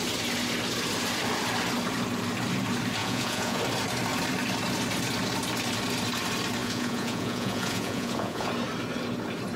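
Water running into a stainless kitchen sink, a steady rushing that starts suddenly and dies away near the end, with small clinks in the sink.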